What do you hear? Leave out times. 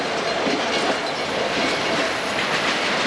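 Southern Pacific intermodal freight train's flatcars, loaded with trailers and containers, rolling past close by, wheels clattering steadily over the rail joints.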